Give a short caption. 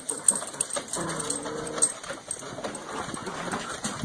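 Dog whining in short pitched cries several times, with scattered clicks and scuffles of dogs moving and tussling over a toy.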